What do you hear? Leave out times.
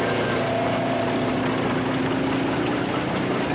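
Engines of several vintage farm tractors, Farmalls and a John Deere among them, running together at low speed as a steady mix of engine notes.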